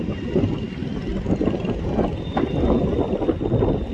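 Distant jet airliner on its landing roll: an uneven engine rumble, with a thin high whine from about halfway through.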